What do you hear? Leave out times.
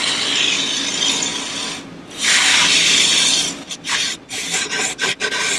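A bowl gouge cutting green, wet maple spinning on a lathe, a steady hissing, shearing cut that throws off long wet shavings.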